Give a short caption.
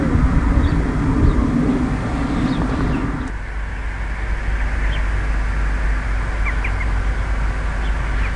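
Wind buffeting the microphone over a low steady rumble from a distant freight train, with birds calling.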